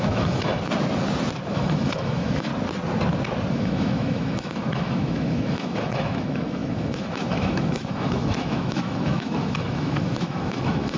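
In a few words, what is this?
fireworks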